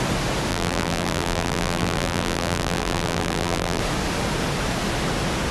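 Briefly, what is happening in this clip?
Jacob Fork creek cascading over boulders in small waterfalls: a steady, unbroken rush of water.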